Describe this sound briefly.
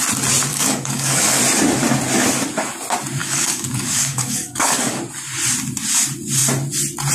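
Dry, gritty dirt being grabbed and crumbled by hand: a crisp, crunchy rustle of grains rubbing and falling, coming in uneven surges as each handful is squeezed and dropped.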